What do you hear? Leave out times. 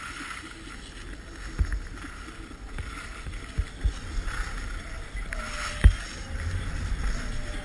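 Wind rumbling on an action camera's microphone, with a few sharp knocks.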